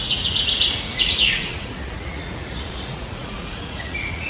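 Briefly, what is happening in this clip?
Songbird singing.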